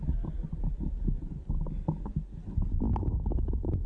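Rumbling and knocking of a podium microphone being handled and adjusted, with a cluster of sharp clicks about two and a half seconds in.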